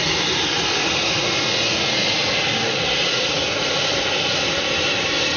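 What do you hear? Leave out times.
Two MW44 model jet turbines on a radio-controlled Horten Ho 229 model running on the ground: a steady jet hiss and whine.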